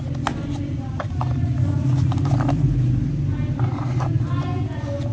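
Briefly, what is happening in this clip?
Plastic toy train handled and turned over in the hands.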